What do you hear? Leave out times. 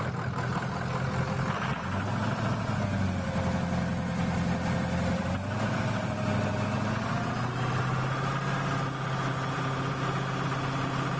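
2005 Ford E350 van's engine idling steadily.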